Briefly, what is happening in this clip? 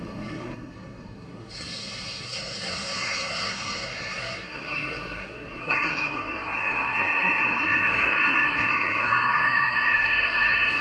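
Small electric pumps of a low-water flushing toilet running with a steady whine of several held tones, over a hiss of spraying water.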